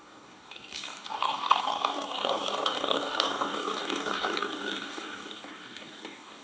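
Tea poured from a teapot into a small tulip-shaped tea glass: a splashing stream that starts about half a second in, runs steadily, and tapers off near the end.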